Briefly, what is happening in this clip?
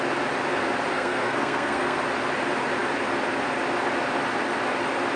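Steady, even hiss with a faint high whine and low hum beneath it, unchanging throughout.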